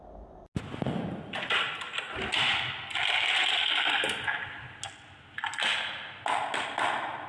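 A plastic toy truck and trailer being handled and moved on a table: a quick run of clicks, knocks and rattling that starts about half a second in, densest in the middle.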